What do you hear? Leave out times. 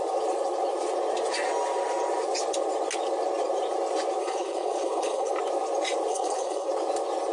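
Small items clicking and tapping as bottles and tools are picked up and set down on a nail desk during cleaning, a few sharp clicks scattered over a steady background hum.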